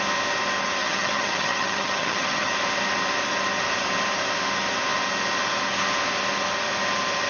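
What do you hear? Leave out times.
Okamoto IGM-15NC CNC internal grinder running with coolant spraying inside its enclosure: a steady high whine with several held tones over an even hiss.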